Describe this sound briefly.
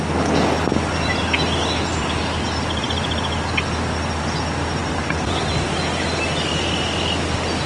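Outdoor meadow ambience.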